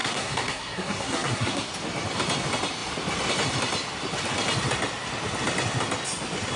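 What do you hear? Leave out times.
Freight train hauled by a JR Freight EF210 'Momotaro' electric locomotive, with a long line of container wagons, passing close by, wheels clattering over the rail joints throughout.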